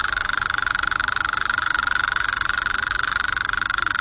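A steady, high-pitched buzz with a fast, even pulse, unchanging throughout.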